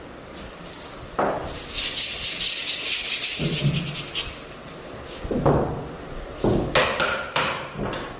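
A sanding block rubbed quickly back and forth along a snooker table's wooden cushion rail, a scratchy rasping that runs for a couple of seconds. After it come several hard knocks on the wooden rail, about one a second.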